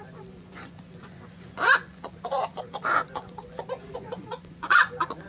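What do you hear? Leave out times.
Silkie chickens clucking, with scattered short calls.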